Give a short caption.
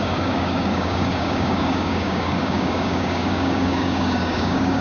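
Hyundai crawler excavator's diesel engine running steadily under load, heard close up, while the boom and bucket dig into a soil bank. It is a constant low hum with a slightly wavering mid-pitched tone.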